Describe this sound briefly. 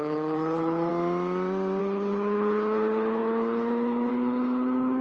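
A land-speed racing motorcycle accelerating hard.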